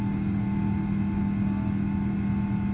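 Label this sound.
jet engine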